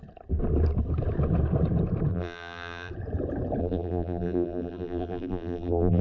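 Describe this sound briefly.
A scuba diver breathing through a regulator underwater.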